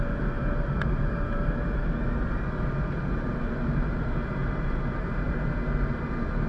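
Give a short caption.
Steady cabin noise inside a Bombardier CRJ700 regional jet on approach: an even rush of airflow and the drone of its rear-mounted General Electric CF34 turbofans.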